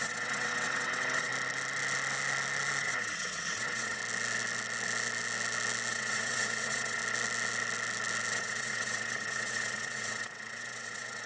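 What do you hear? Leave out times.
Motorcycle engine running under way over steady wind and road noise.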